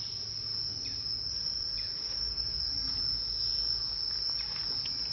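Insects droning in the trees: one steady, high-pitched buzz that holds without a break.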